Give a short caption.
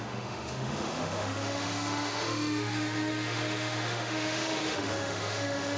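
A motor engine running steadily with a low hum.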